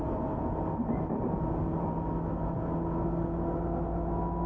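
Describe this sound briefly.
Running noise inside a Tobu 10030 series field-chopper electric train's motor car: steady rumble of wheels on rail with traction motor whine, its tones rising slowly in pitch as the train gains speed.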